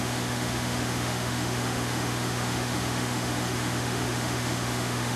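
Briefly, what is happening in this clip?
UL Power UL520iS six-cylinder air-cooled aircraft engine and its propeller running at high power on a static ground run, holding steady at about 2,430 rpm. The drone is loud and unchanging, heard from inside the cockpit.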